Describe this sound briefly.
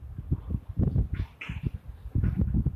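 Chalk writing on a blackboard: a quick, irregular run of low knocks and light scrapes as the chalk strokes out words.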